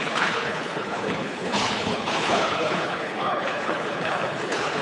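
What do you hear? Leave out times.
Indoor ice hockey rink during play: spectators' voices talking and calling out in a large echoing hall, with repeated sharp knocks of sticks and puck against the ice and boards.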